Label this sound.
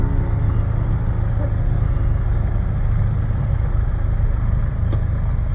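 aircraft engine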